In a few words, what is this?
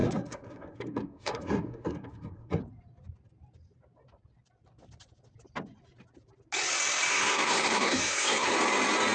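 angle grinder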